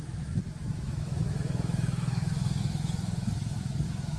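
A motor vehicle engine running steadily, a low rumble that grows louder about one and a half seconds in.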